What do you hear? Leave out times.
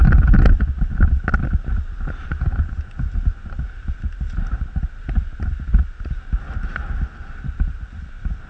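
Wind buffeting the microphone of a bicycle-mounted action camera while riding, a low uneven rumble with scattered knocks and rattles from the bike over the road.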